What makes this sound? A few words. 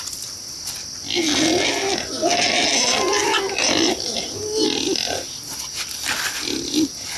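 pig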